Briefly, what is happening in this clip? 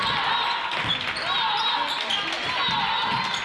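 Basketball dribbled on a wooden gym floor, bouncing again and again, with voices calling in a large, echoing sports hall.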